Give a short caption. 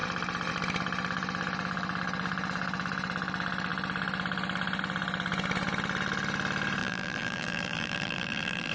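Two-wheel hand tractor's single-cylinder diesel engine running steadily while plowing a flooded rice paddy.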